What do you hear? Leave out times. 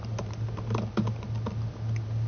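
Typing on a computer keyboard: a run of quiet, irregular key clicks over a low steady hum.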